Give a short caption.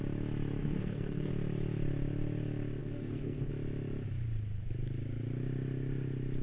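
Yamaha Aerox 155 scooter's single-cylinder engine running under throttle, pulling up a steep dirt trail.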